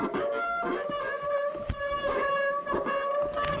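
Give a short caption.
Mountain bike riding downhill through brush.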